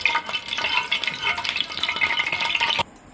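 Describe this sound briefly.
A small amount of oil sizzling and crackling in a hot nonstick frying pan as a metal spatula spreads it. The pan is hot and the oil is sparse, so it spits.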